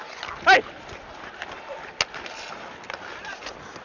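Ice hockey play heard through a player's body mic: skate blades scraping the ice over a steady arena din, with one sharp crack of a hockey stick about two seconds in.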